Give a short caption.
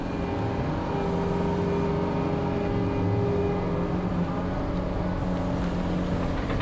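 John Deere 333G compact track loader's diesel engine running steadily while working.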